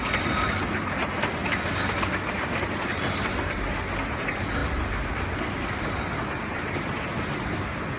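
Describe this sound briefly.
Paper sack making machine running: a steady, dense mechanical clatter from its rollers and folding mechanism, with many small clicks and knocks.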